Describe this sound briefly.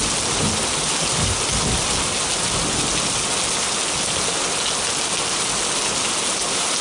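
Steady rain falling on a tin roof.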